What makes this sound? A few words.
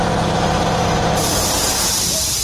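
machine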